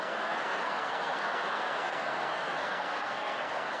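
A large theatre audience laughing loudly and steadily in a continuous roar of many voices.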